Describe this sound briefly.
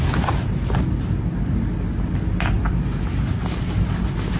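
Hands handling and rustling a fabric shopping bag, with scattered soft clicks and brief rustles over a steady low hum.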